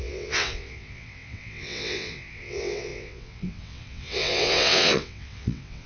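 Wirehaired vizsla dogs making breathy huffs through the nose: a few soft, short puffs, the loudest lasting nearly a second about four and a half seconds in.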